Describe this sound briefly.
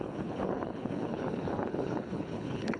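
Road-bike riding noise heard through a handlebar-mounted action camera: a steady rush of tyres on tarmac and wind on the microphone.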